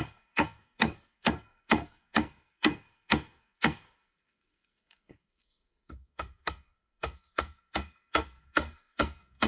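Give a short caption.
Hammering on a wooden log railing.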